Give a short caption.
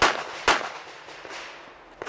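Rapid 9 mm pistol fire from an S&W M&P9 Pro during a timed practical-shooting stage: shots come mostly in quick pairs and short strings.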